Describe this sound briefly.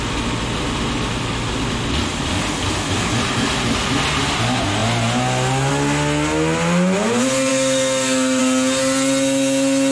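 Polaris Axys 800 snowmobile's two-stroke twin, fitted with an SLP single pipe and the stock silencer, running on an engine dyno. It runs roughly at low revs.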